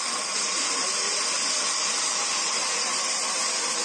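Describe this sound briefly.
Sawmill band saw running steadily, a constant loud whir with a high hiss.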